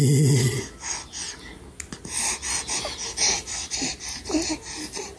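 A voice makes a loud, low, wavering hum or grunt lasting about a second, followed by soft breathing and a few faint short vocal sounds.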